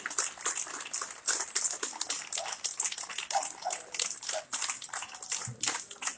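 Small crowd applauding, a dense patter of scattered hand claps.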